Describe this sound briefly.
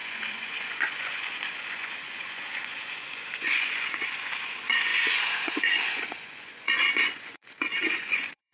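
Murrel fish frying in oil on a flat iron pan: a steady sizzle, with a metal spatula scraping and turning the pieces.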